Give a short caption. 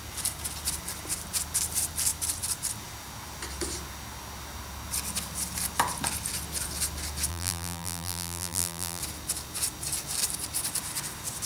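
Bristle paintbrush scrubbing a thin, watery grey paint wash into textured model rock castings, in four spells of rapid scratchy strokes with short pauses between.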